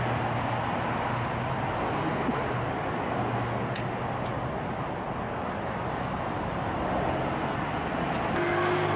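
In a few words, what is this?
car traffic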